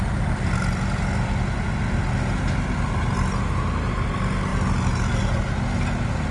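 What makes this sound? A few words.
backhoe loader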